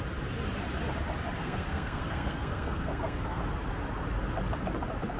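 City street traffic at an intersection: cars driving past, heard as a steady noisy rumble.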